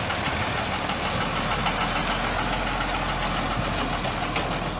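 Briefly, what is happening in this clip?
The 1999 International 4700's DT466 7.6-litre straight-six turbo diesel running.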